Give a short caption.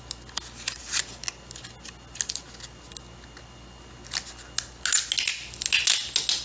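Hands handling a cardboard nugget box and paper food packaging.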